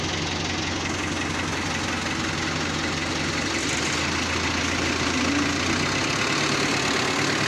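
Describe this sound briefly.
Diesel farm tractor engine running steadily as the tractor drives across soft ground pulling a trolley loaded with soil. Its speed shifts a few times.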